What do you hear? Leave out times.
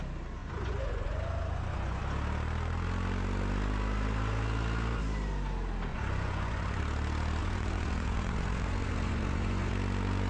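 Deutz-Fahr 55 F tractor's diesel engine pulling under load.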